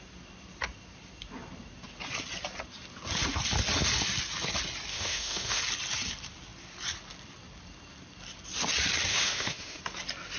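A thin translucent sheet crinkling as it is handled by gloved hands, in a longer bout starting about two seconds in and a shorter bout near the end, with a few light clicks.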